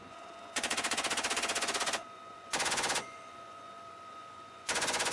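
GAU-21 .50-calibre machine gun fired from a helicopter door in three bursts, each a rapid, even stream of shots: one of about a second and a half, a short half-second burst, and a longer one starting near the end. Between bursts the helicopter's steady drone with a faint steady whine.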